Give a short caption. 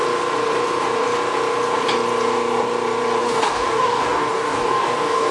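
Electric wire stripping machine (Bluedog BWS-60, 1.5 hp motor with gearbox) running steadily with an even hum and a high whine while a length of insulated copper wire is fed through its rollers and slit by the blade.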